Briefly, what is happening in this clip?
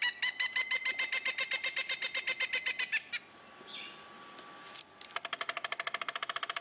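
Pileated woodpecker calling: scattered loud single notes.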